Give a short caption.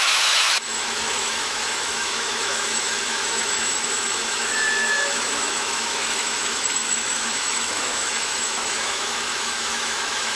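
Steam hissing steadily from a standing BR Standard Class 4MT 4-6-0 steam locomotive.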